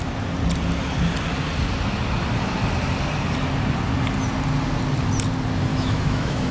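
Street traffic noise with the steady low hum of a vehicle engine running nearby.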